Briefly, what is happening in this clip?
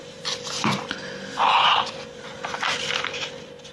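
Light paper-and-tool handling on a cutting mat.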